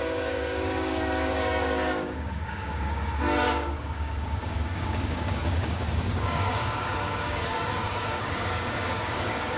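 CSX GE diesel-electric locomotives (ES44AC-H and ET44AH) passing close, sounding the air horn: a long blast that cuts off about one and a half seconds in, then a short blast about a second later. A heavy low engine rumble and the rolling of the intermodal cars run underneath.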